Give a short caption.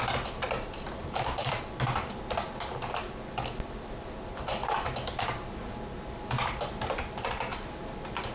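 Computer keyboard typing: irregular runs of quick key clicks.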